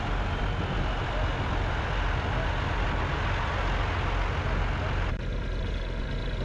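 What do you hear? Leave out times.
Tractor engines running as tractors are driven up the deck of a low-loader trailer to be loaded. The engine sound is steady.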